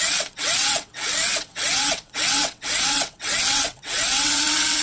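Cordless drill boring a 2.5 mm hole through a soft brass flange, the trigger pulsed in about eight short bursts that each spin up and wind down, then held for a longer steady run near the end.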